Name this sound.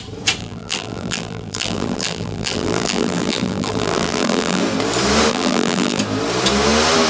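engine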